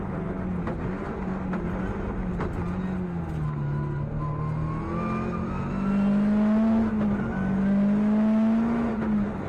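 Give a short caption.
Rally car's engine at full stage pace, heard from inside the cabin, revs climbing and dropping through gear changes and braking.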